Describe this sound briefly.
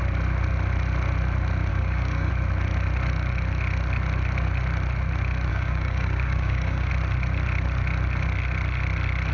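Motorboat engine running steadily at cruising speed, a loud low drone with water rushing and churning in the wake behind the boat.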